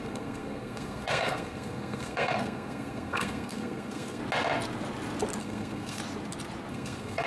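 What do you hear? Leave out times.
Pages of a thick art book being turned by hand, one after another.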